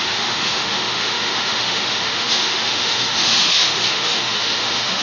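Steady rushing background noise, with brief rustling bursts about three seconds in and again near the end.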